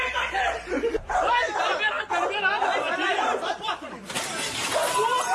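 Excited voices and laughter. About four seconds in, a harsh, noisy burst joins them and carries on to the end.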